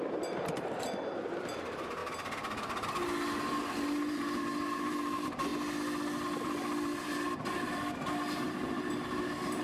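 Live steam miniature locomotive 401, a 7.5-inch gauge model of a Union Pacific 4-8-4, with its riding cars rattling along the track. From about three seconds in, its several-note whistle sounds in long held blasts with a few short breaks, to the end.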